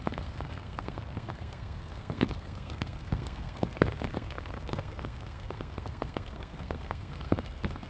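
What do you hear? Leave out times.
Steady spring rain falling on the street and surroundings, an even hiss dotted with frequent, irregular sharp taps of drops landing close by.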